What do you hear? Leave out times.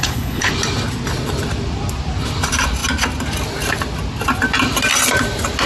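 Small metallic clicks and scrapes as screws are backed out with a hand driver and a sheet-metal chip shield plate is worked loose from a lathe apron.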